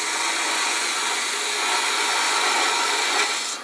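Gouge taking a light cut on a wooden screwdriver handle spinning on a wood lathe, a steady shaving hiss that stops shortly before the end as the tool comes off the wood.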